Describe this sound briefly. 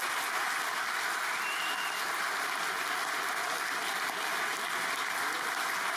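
Audience applauding, a steady sustained clapping.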